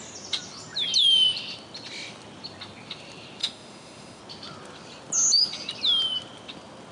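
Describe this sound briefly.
Birds calling.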